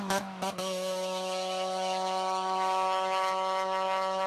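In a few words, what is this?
car engine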